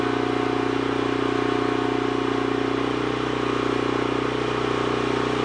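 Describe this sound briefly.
Toro Dingo mini skidsteer's engine running steadily while its hydraulics drive a log splitter ram.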